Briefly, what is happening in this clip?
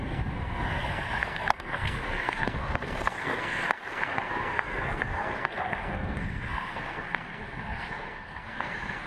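Ice hockey skates scraping and carving on rink ice as the skater wearing the camera moves, under a steady heavy rushing of air over the microphone. A few sharp clacks, typical of sticks hitting the puck or boards, stand out above it.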